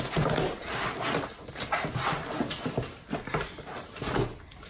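Hands squishing and squelching a sticky mix of glue and butter slime in plastic tubs, irregular wet crackles with a few sharper squelches, one near the start and one about four seconds in.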